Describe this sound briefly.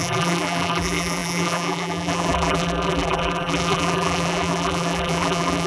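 Vertical milling machine running a 5/16-inch end mill through a metal block to cut a slot.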